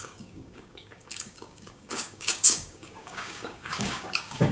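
Close-miked eating sounds: wet lip smacks and sucking as meat is eaten off the fingers, several short sharp smacks, with a louder, lower mouth sound near the end.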